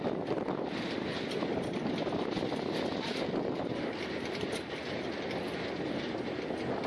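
Swamp buggy under way, heard from aboard the open vehicle: a steady, loud engine and running noise with frequent small rattles and clicks.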